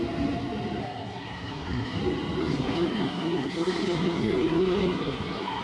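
JR West Hanwa Line electric train moving off along the platform: the whine of its electric traction motors rises steadily in pitch as it gathers speed, over the rumble of wheels on rail.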